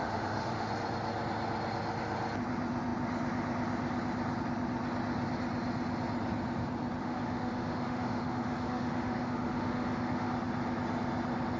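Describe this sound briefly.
Diesel train engine idling steadily at a standstill, ready to depart.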